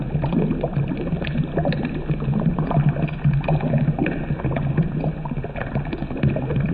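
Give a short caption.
Water running from a bathtub faucet and falling into the filling tub, a steady pour with many small splashes.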